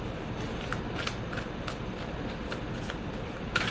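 A deck of tarot cards being shuffled overhand: a faint run of soft, irregular card flicks, with one louder snap near the end.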